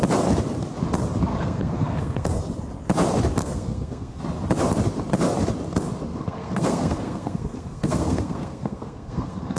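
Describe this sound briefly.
Tai Pan Rio Grande 80-shot 1.3G firework cake firing shot after shot.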